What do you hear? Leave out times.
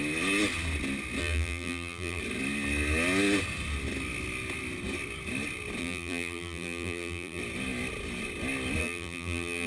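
KTM 300 two-stroke enduro motorcycle engine under way on a dirt trail, revving up and dropping back again and again as the throttle opens and closes.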